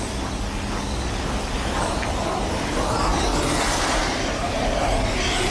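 City street traffic: cars passing one after another, each swelling up and fading away over a steady low rumble.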